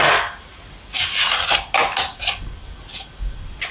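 A soft rustle, then about five short crisp clicks and snips over a second and a half, from a rhinestone strip sheet and scissors being handled on a tabletop.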